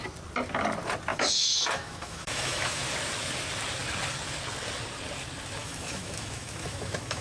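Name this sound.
sizzling food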